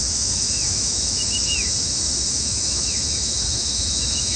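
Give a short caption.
Steady shrill drone of insects.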